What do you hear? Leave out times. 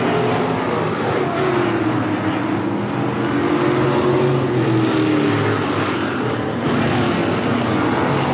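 Vintage modified dirt-track race cars running at speed, their engines a steady loud drone whose pitch dips and rises as they lap the oval.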